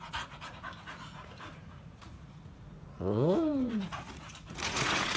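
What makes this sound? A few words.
dog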